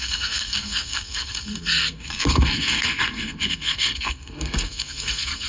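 Ink blending tool's foam pad rubbed in short, repeated strokes over the edges of paper, a faint scratchy brushing. One sharp knock comes about two and a half seconds in.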